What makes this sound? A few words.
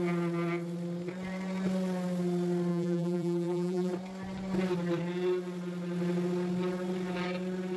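orbital sander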